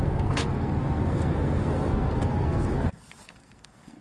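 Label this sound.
car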